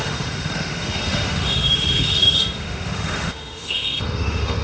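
Road traffic passing: a steady low rumble of vehicle engines, with a brief high tone about two seconds in and again around four seconds.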